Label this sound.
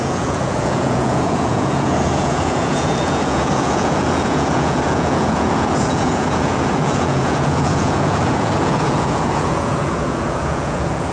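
road traffic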